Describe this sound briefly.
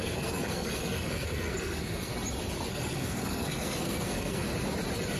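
Freight train's tank cars and boxcars rolling past close by: a steady, loud rumble of steel wheels on the rails.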